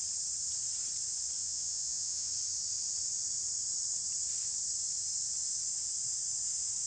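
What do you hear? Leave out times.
Steady, high-pitched chorus of insects droning without a break.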